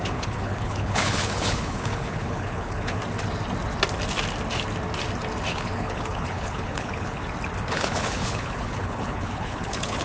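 Expanded clay pebbles (hydroton) clattering now and then as they are packed by hand into a hydroponic net cup, clearest about a second in and again near the end. Under them runs a steady trickling, water-like noise with a low hum.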